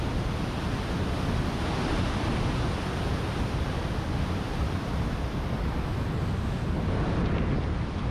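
Steady rushing roar of a nearby waterfall, mixed with wind buffeting the microphone.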